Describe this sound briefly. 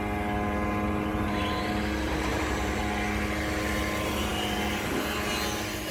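Strand pushing machine's motor running steadily, its upper and lower toothed rollers turning to drive steel prestressing strand into the cable duct of a concrete beam.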